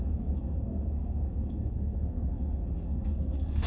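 Steady low rumble inside a car cabin, typical of the engine idling, with a brief handling noise from the plastic-wrapped fabric package near the end.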